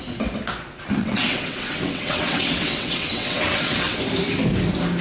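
Water running from a kitchen mixer tap into a stainless steel sink. It comes on about a second in, after a couple of small knocks, and splashes steadily.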